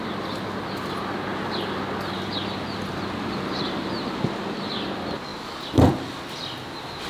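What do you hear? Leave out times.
Water running from an outdoor wall-fountain tap as a man splashes and washes his face.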